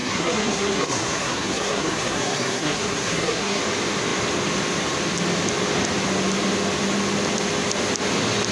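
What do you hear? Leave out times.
Steady industrial din of a blast furnace cast house: continuous machinery and air noise with faint humming tones that come and go.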